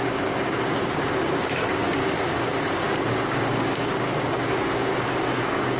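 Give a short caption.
Raw mango chutney, chopped mango in sugar syrup, boiling hard in a steel pot, giving a steady bubbling.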